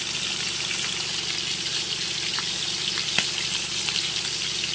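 Meat frying in hot oil in a pan: a steady sizzle with a few crackling pops, the sharpest about three and a half seconds in.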